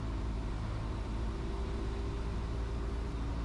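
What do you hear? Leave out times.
Piston engine and propeller of a single-engine light aircraft, a steady drone heard inside the cabin in flight.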